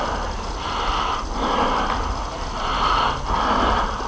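A person breathing hard and rhythmically, each breath in or out a short rush of air.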